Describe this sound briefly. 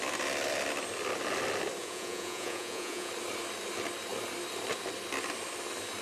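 Electric hand mixer running steadily, its twin beaters whisking egg whites and caster sugar toward a meringue, with a constant motor hum and several short knocks along the way.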